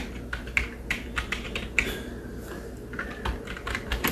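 Typing on the keys of a Rii RK100 gaming keyboard: a run of quick, irregular key clicks, sparser in the middle and faster near the end.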